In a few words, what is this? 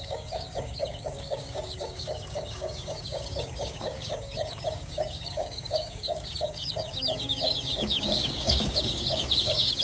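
chicks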